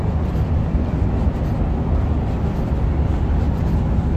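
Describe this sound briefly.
Steady city street background noise: a constant low rumble with a hiss over it and faint scattered ticks.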